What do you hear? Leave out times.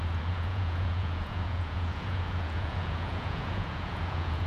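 Diesel-electric locomotive engine running steadily close by, a deep drone with a fast pulse.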